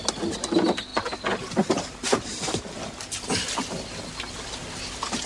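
Scattered, irregular wooden knocks and creaks of a rowing boat and its oars coming alongside a wooden landing stage.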